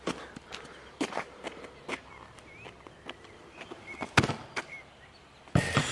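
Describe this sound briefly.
Footsteps on an asphalt court.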